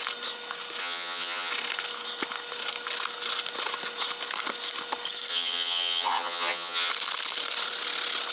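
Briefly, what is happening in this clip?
Rubbing, creaking and small clicks from a leather baseball glove being handled, its laces worked and pushed with a wooden stick.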